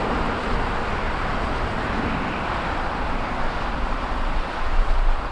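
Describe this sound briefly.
Steady noise of jet airliner engines with low wind rumble on the microphone.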